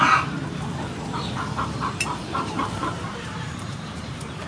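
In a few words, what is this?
chicken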